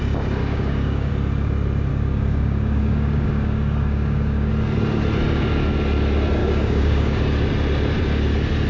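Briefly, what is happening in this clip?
Utility side-by-side (UTV) engine running steadily while it drives along a dirt and gravel track. The drone shifts in pitch a few times as the speed changes.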